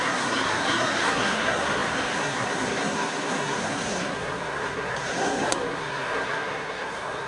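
WEISS WBL290F bench lathe running under power while a threading tool cuts a thread on a metal rod turning between centres: a steady mechanical running noise from the motor and gear train, with a sharp click a little before five and a half seconds in.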